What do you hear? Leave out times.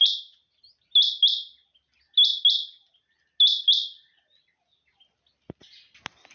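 Caged female quail calling.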